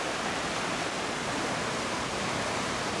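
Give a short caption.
Steady rushing noise of small Gulf waves breaking and washing up the beach.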